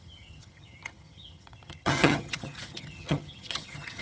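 A heat-softened decal being peeled off a painted motorcycle fairing by a gloved hand: crackly rustling and peeling sounds with a few sharp clicks, starting about halfway through after a quiet stretch with faint bird chirps.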